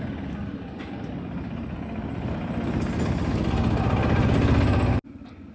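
A heavy diesel truck engine running close by with a fast rattle, growing louder over several seconds, then cut off abruptly about five seconds in, leaving quieter street noise.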